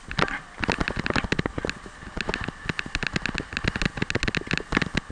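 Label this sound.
dog scooter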